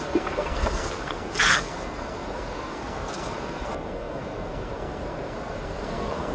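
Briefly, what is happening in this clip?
Steady rush of flowing river water.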